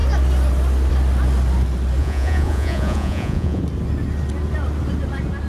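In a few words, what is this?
boat motor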